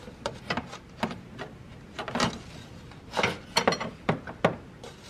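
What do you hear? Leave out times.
A spanner clicking and knocking against metal as the Range Rover L322's viscous cooling fan nut is worked loose.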